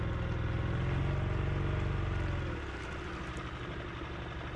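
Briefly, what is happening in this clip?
Small outboard motor pushing an inflatable dinghy, running steadily.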